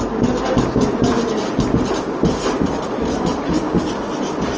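Marker pen writing on a whiteboard: a run of short, irregular scratching strokes as letters are written.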